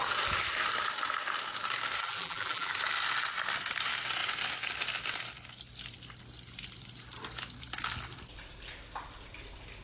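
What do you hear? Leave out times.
Water rushing through a marble-run waterslide, with marbles knocking and clicking on the course.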